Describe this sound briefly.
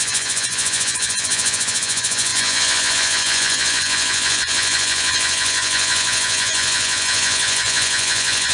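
Homemade three-cylinder six-stroke compressed-air engine running fast and steadily on 125 psi shop air.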